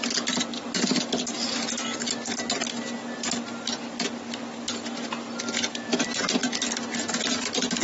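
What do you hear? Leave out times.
Typing on a computer keyboard: a fast, irregular run of faint key clicks with short pauses, over a low steady hum.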